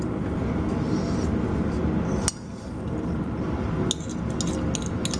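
Metal fork clinking and scraping against a ceramic bowl of gravy-soaked fries. It sounds once sharply a little before the middle, then keeps clicking quickly through the second half, over a steady low background noise.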